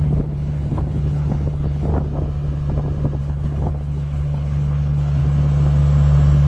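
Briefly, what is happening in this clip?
Bobcat 843 skid steer's Isuzu four-cylinder diesel engine running steadily.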